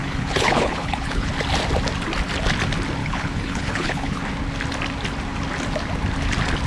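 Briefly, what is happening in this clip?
Wind rumbling on the microphone and small waves lapping and slapping against a concrete seawall in irregular splashes, over a faint steady low hum.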